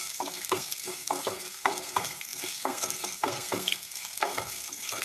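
Coconut slices and mustard seeds frying in hot oil in a small kadai: a steady sizzle with many short crackles and pops.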